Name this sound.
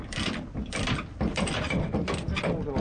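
ratchet binder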